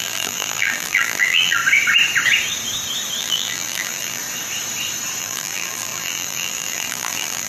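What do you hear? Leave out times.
Plastic wrapping crinkling and rustling in hands in a few short bursts as new leather knife pouches are unpacked.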